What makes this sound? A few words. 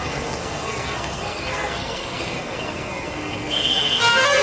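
car horn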